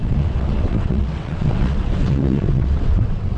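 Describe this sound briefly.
Wind buffeting a handheld camera's microphone, a dense low rumble with a steady low hum beneath it.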